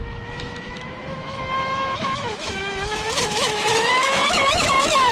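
Electric RC speedboat (Pro Boat Sonicwake 36 with a Leopard 4074 1800kv brushless motor) running flat out, its high motor-and-prop whine growing louder as it comes closer. The pitch wavers, and splashing spray peaks about four and a half seconds in before the whine drops back. It runs smooth.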